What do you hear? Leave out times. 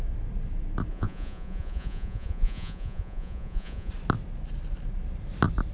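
Running noise of a passenger train heard from inside the carriage: a steady low rumble of wheels on rail, with a few sharp clicks now and then.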